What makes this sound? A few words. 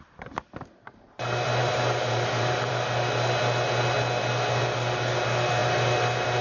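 electric motor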